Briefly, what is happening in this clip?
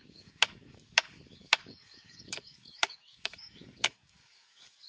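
A long-handled hammer driving plastic felling wedges into the cut of a large tree.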